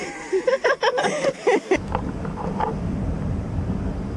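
Brief voices and handling clicks for about two seconds, then a steady low rumble.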